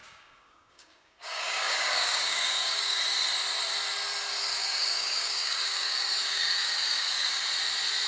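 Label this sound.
power tool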